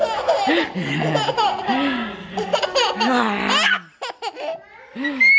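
A toddler laughing hard in repeated bursts of giggles and belly laughs, breaking off about three and a half seconds in, then a high-pitched squeal of laughter near the end as she is tickled.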